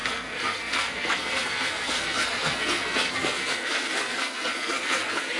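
A small plastic ball rolling round and round inside a circular plastic track toy, a steady rattling rumble.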